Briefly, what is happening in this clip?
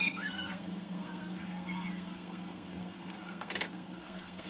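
Chicken and potato curry sizzling in a non-stick pan while a wooden spatula stirs and scrapes through it, with scattered clicks of the spatula against the pan.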